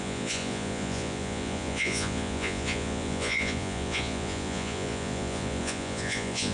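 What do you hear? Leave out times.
Metal spatulas clinking and scraping on a chilled ice cream mixing plate as ice cream is worked, with sharp clinks at irregular intervals over a steady low hum.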